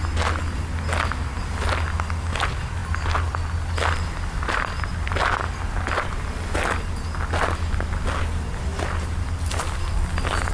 Espace culturel Assens, um das Haus
rund um das Espace culturel in Assens, ländliche Idylle mit Unterbrüchen